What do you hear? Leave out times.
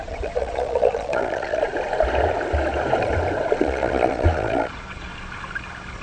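Water gurgling and sloshing as picked up by a camera under water, in stretches that start and stop abruptly.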